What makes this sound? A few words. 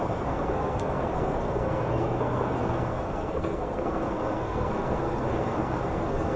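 truck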